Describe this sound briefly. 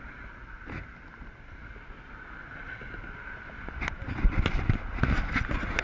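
Handling noise from a hand-held action camera being moved.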